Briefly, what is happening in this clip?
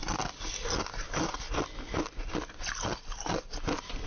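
A thin sheet of clear ice being bitten and chewed close to a microphone: a dense, unbroken run of crisp crunches and cracks.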